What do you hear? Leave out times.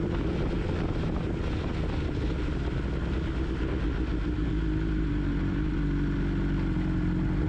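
2022 BMW S 1000 R's inline-four engine running steadily while the bike is ridden.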